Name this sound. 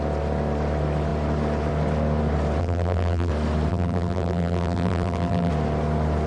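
boat motor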